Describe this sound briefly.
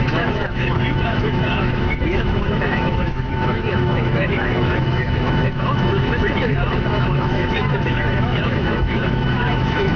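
Steady cabin drone of a Boeing 757 taxiing after landing, the engines at low power giving a constant hum with steady whining tones.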